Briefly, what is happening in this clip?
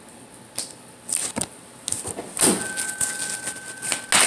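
Tarot cards being handled and laid on a glass tabletop.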